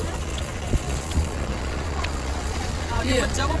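Steady low rumble of street traffic, with people's voices starting near the end.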